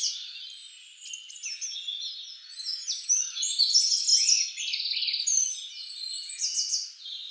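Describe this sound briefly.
Birds chirping and trilling without a break, many short high calls overlapping, in louder and quieter stretches.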